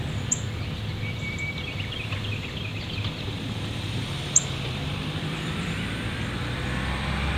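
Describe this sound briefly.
Outdoor ambience of steady road noise.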